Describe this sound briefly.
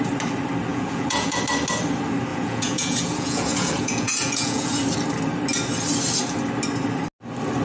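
Metal ladle stirring a boiling stew in a stainless steel pot, scraping and clinking against the pot at irregular moments over a steady background hum.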